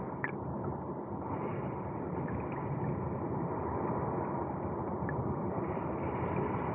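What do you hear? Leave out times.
Muffled underwater sound from a camera held under shallow seawater: the dull wash of moving water with no highs, with a few faint ticks.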